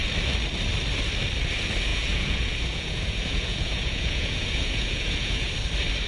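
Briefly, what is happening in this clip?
Steady wind rush buffeting a helmet-mounted GoPro while a Kawasaki Versys 650's parallel-twin engine runs at road speed.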